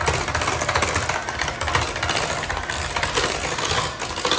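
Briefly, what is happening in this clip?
Electric hand mixer running steadily, its beaters creaming butter and sugar in a ceramic bowl and knocking against the bowl now and then.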